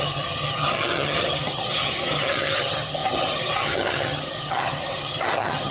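Chicken, tomato and spice masala frying in oil in a clay pot, sizzling steadily as a wooden spoon stirs it.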